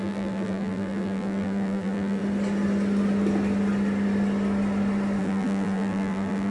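Steady electrical hum with a few higher overtones over a faint hiss, growing slightly louder about one and a half seconds in.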